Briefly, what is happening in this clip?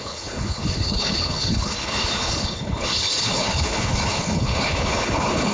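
Eastern Railway EMU local train passing at speed.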